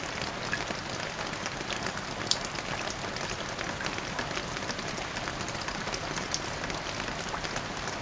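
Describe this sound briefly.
Steady rain falling on a surface: a constant hiss with many scattered, sharper drop ticks.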